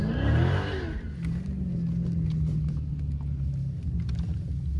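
Dodge Scat Pack's 6.4-litre HEMI V8 heard from inside the cabin, revving up and back down in the first second, then running steadily at lower revs as the car drives on.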